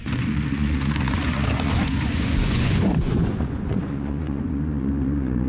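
A felled tree crashing to the ground, the loudest hit about two and a half seconds in, with branches and leaves breaking and swishing around it. An engine runs steadily underneath throughout.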